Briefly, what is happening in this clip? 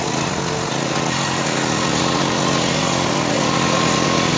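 A small engine running steadily and growing louder throughout.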